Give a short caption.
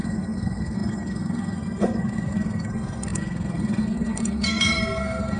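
Small quad bike (mini ATV) engines running steadily at low speed on a dirt track. Late on there is a brief ringing tone.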